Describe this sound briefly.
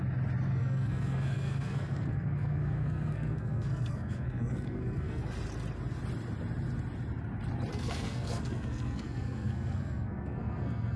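Steady low hum of a boat motor running, under a wash of wind and water noise, with a few brief faint knocks.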